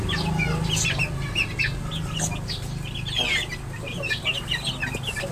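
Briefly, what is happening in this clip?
A pen of young chickens peeping and clucking, with many short, high calls overlapping throughout.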